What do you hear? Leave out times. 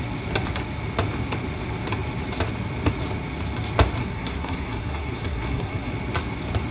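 Hands kneading raw minced chicken in a plastic food container: irregular soft squishes and small clicks and taps of the container, over a steady background hum.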